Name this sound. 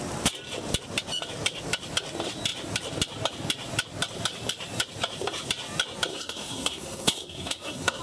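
wok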